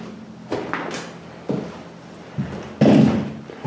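Footsteps climbing old wooden stairs: a few uneven thuds and knocks, the loudest about three seconds in.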